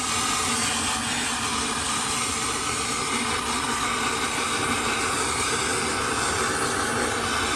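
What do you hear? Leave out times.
Gas blowtorch flame blowing with a steady hiss while it scorches a wooden log.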